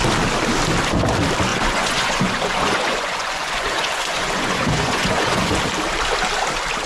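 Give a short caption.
Shallow creek water running over rocks, with splashing as a person wades through it dragging a loaded canoe, and a few dull thumps.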